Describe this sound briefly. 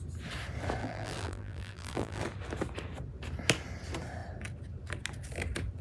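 Hands working a mini trampoline's strap and buckle and handling its frame and mat: rustling and scraping broken by many sharp clicks.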